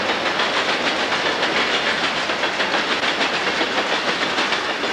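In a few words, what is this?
freight train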